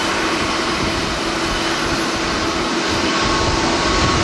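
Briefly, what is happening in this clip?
Jet engines of a landing Airbus A320 airliner, a steady rush with a few held whining tones, as it touches down and rolls out along the runway.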